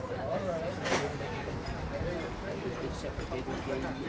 Casement square, Cobh, Co. Cork, Ireland - world listening day soundwalk
an excerpt from our wld2017 soundwalk
18 July 2017